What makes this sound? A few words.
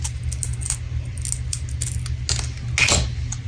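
scissors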